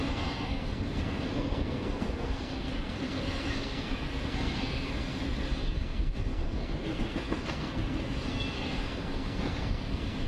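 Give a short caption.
Double-stack intermodal container train passing close by at speed: steel wheels rolling on the rail in a steady loud wash with a low hum, broken by irregular clickety-clack knocks from the wheelsets.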